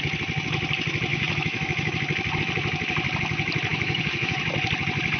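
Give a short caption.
Small engine-driven water pump running steadily, with water gushing and splashing from its outlet as it drains the pond.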